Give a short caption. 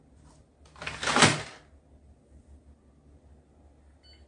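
Plastic paper guides of a Canon GX6010 printer's paper cassette clicking as they are slid into place.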